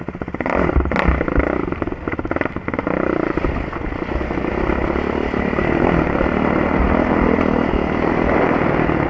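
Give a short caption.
Yamaha YFZ 450 quad's single-cylinder four-stroke engine running under changing throttle while riding a rough trail, with clatter and a few sharp knocks from the machine over rocks and bumps.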